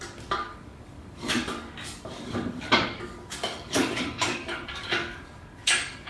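Irregular metal clanks, clicks and short scrapes, about nine in all, as parts of a Logrite BTS brush hauler cart frame are handled and fitted by hand.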